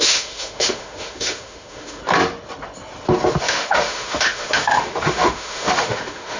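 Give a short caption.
A cloth dish towel wiping the inside of a kitchen drawer dry, with irregular rubbing strokes and a few sharper knocks against the drawer.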